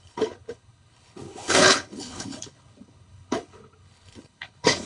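Red plastic party cups handled and stacked: a few light clicks as cups are set down, and two longer rustling scrapes of plastic against plastic, one about a second in and one near the end.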